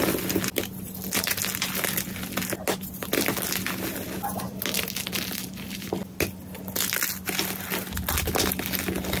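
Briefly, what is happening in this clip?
Fresh blocks of white gym chalk crushed and crumbled between the fingers: dense, irregular, crisp crunching and crackling as the blocks break into pieces and powder.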